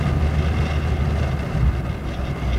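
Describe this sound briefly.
Toyota Land Cruiser HZJ78 troopy driving on a rough dirt road.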